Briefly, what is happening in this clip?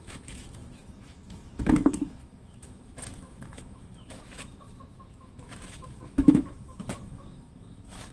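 Small knife cutting through whole guavas held in the hand, with scattered clicks and a few soft thumps as the pieces drop into a plastic bucket; chickens clucking now and then.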